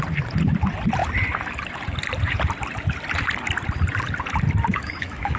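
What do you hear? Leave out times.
Wind buffeting the microphone in irregular low gusts, over water trickling from a garden hose onto a freshly cast concrete roof slab being cured.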